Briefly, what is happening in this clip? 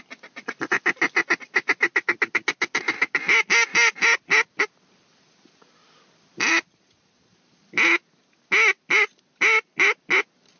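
Mallard duck call blown close by in loud hen quacks: a few single quacks.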